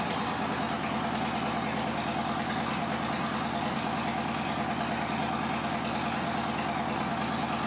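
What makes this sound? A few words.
motorcycle engine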